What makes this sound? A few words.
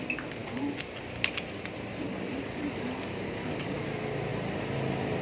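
knife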